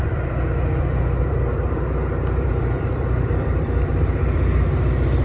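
Steady low engine rumble of a distant diesel freight locomotive, running evenly with no change in pitch or loudness.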